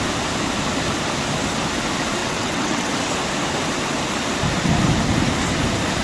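Steady rushing of a shallow stream flowing over rocks, with a low rumble that grows stronger about four and a half seconds in.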